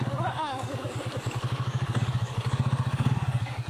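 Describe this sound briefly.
A small motorcycle engine running at low revs as it is ridden slowly over soft, muddy grass.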